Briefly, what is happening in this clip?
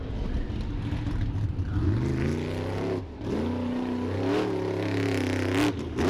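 Monster truck engine revving hard, its pitch climbing and falling over and over, with several loud bangs and crashes from the truck's run.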